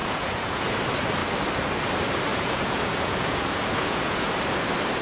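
Fast glacial river rushing in whitewater over boulders: a steady, even roar.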